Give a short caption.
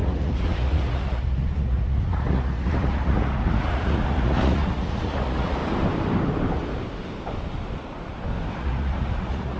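Surf breaking and washing on a beach, with wind buffeting the microphone as a low rumble.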